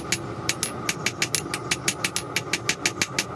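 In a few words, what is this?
hammer on anvil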